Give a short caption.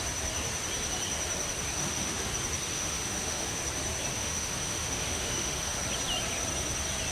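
Insects droning steadily in one unbroken high-pitched tone over a faint outdoor hiss, with a few faint short chirps now and then.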